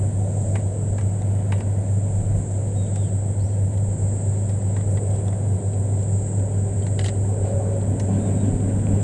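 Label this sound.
insects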